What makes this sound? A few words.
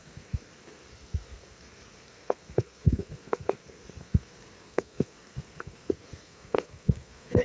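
thumps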